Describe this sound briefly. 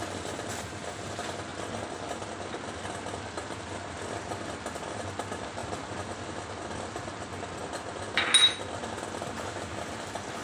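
Shrimp sizzling in a stainless steel wok as a spatula stirs them, over a steady hum.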